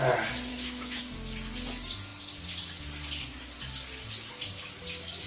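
Kitchen tap running into the sink while hands are rinsed under the stream, washing off sticky dough.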